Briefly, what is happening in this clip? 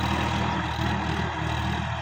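Sonalika DI-50 RX tractor's diesel engine pulling a rotary tiller through dry soil, with the churning of the tiller blades.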